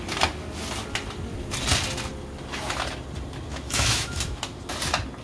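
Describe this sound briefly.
Water boiling in a frying pan with a bundle of dried noodles just added.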